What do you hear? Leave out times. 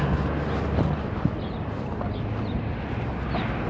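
Street ambience heard while walking: indistinct voices of people close by and passing traffic.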